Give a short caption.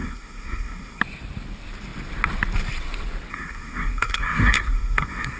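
Skis sliding through deep powder snow, a soft steady hiss with scattered sharp clicks and knocks.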